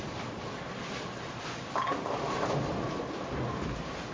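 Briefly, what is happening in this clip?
Bowling alley din.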